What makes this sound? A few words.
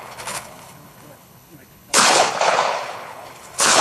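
pistol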